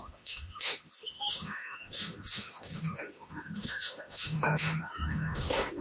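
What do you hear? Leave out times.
Irregular clicks and taps from rolling out puri dough with a wooden rolling pin on a countertop.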